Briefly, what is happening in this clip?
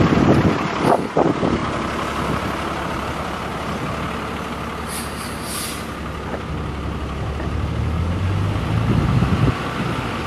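2000 Freightliner tanker truck's diesel engine running as the truck pulls away.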